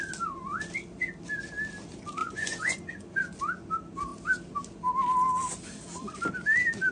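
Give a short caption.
Whistled birdsong imitation: a warbling run of short chirping notes that glide up and down, with a few sharp clicks among them.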